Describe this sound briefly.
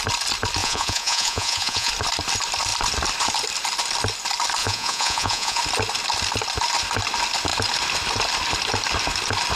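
Horses' hooves striking a gravel track, a rapid, unbroken run of hoofbeats from several horses on the move.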